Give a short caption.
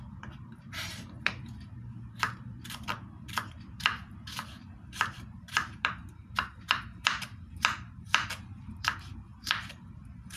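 Kitchen knife slicing a red bell pepper into strips on a cutting board, a sharp tap each time the blade strikes the board.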